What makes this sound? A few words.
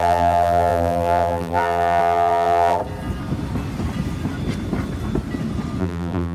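steam train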